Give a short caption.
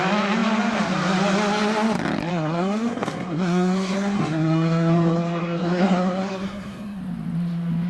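Rally cars driving past at speed one after another, their engines revving hard and dropping back with each gear change. There are brief quieter gaps between cars.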